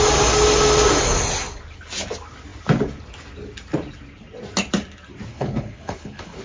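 Chrysler inboard marine engine running warm at operating temperature, shut off about one and a half seconds in, its noise dying away quickly. After that come a few light clicks and knocks as the dipstick is pulled and handled with a rag.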